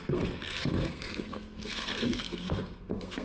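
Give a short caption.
Plastic courier mailer bag crinkling and rustling as it is handled and opened, in an irregular run of crackling bursts with a few sharp knocks.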